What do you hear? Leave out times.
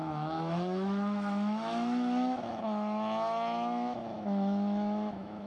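Rally hatchback engines revving hard through cone chicanes, first a Peugeot 106: the engine note climbs and drops again and again as the drivers go on and off the throttle and change gear.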